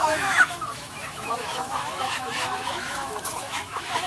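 Live chickens clucking and squawking while being handled, loudest in the first second.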